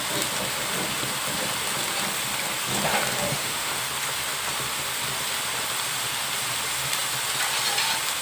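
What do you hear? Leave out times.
Pounded garlic, shallot and ginger paste sizzling steadily in hot oil in a wok, with a few faint clicks along the way. The paste is being fried until it turns golden and fragrant, before the curry powder goes in.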